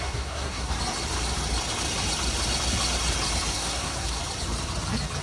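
MerCruiser 4.3 Vortec V6 engine idling steadily, smooth and quiet.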